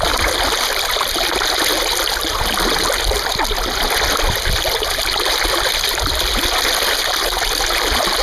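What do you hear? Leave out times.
Kayak paddling on calm water: the steady trickle and drip of water running off the paddle blades, with faint splashes as they dip.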